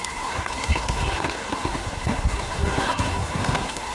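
Skis crunching through snow in uneven, repeated strides, with short clicks among the low thumps.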